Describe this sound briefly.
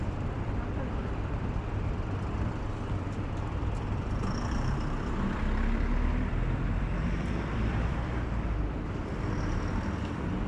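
Road traffic on a busy city street.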